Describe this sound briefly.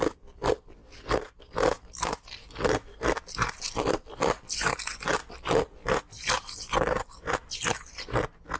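Close-miked crunching of green-tinted ice chunks being bitten and chewed.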